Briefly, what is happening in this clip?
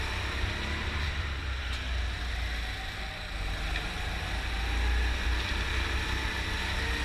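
Indoor rental go-kart being driven hard on a lap, its motor rising and falling in pitch as it accelerates out of corners and slows into them, over a heavy low rumble on the onboard camera.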